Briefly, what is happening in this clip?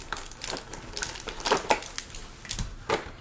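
Trading-card packs and their cardboard box being handled: crinkling and rustling as the packs are pulled out of the box and stacked, with a few sharp taps.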